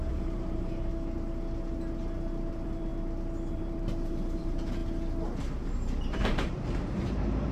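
MAN NL202 city bus with its D08 diesel engine rumbling under a steady whine, heard from inside. The whine stops suddenly a little over halfway through, and a brief clatter of knocks follows. Near the end a whine rising in pitch starts up.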